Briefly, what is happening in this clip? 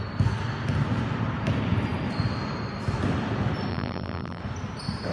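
A ball bouncing on an indoor court floor.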